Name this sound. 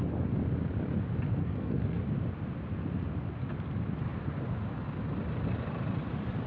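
traffic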